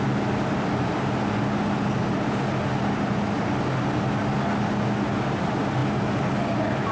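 Steady hum and rushing noise of an underground metro station platform, with a constant low drone that holds the same level throughout.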